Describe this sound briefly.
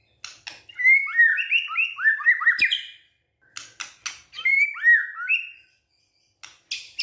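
White-rumped shama singing: rapid strings of varied whistled phrases, broken by runs of sharp clicks and short pauses.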